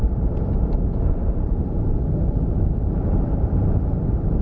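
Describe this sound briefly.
Loud, steady low rumble of a road vehicle heard from inside the cabin while driving on a snow-covered road.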